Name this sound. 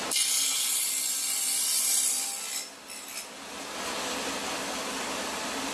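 table saw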